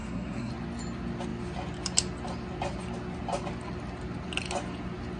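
Cats chewing dry kibble from a bowl: irregular small crunches and clicks, with a sharper click about two seconds in.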